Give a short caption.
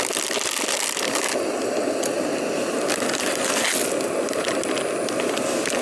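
Instant ramyeon boiling hard in a camping pot.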